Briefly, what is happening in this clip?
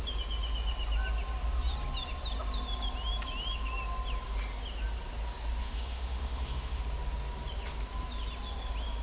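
A flock of lesser whistling ducks calling: many short, thin whistles over and over.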